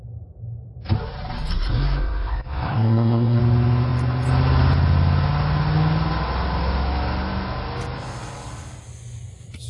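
A school bus engine kicks in with a sharp bang about half a second in, then runs loud and revs up slowly as the bus pulls away, fading toward the end. A high hiss of escaping gas starts just before the end.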